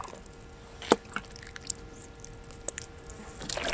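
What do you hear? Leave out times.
A freshly dug copper coin being washed by hand with water.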